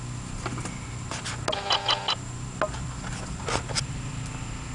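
Two sharp clicks about a second apart, with a quick run of three or four short squeaks between them, then a couple of fainter clicks.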